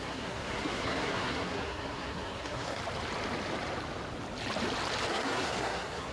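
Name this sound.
ocean waves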